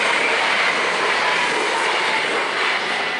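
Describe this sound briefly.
Mechanical level-crossing bells ringing steadily.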